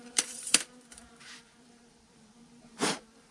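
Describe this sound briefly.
A clustered swarm of bees buzzing.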